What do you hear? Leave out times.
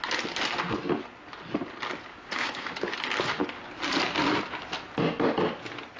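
Plastic rustling and crinkling, with irregular knocks and clatters as containers are picked up and set down on a counter.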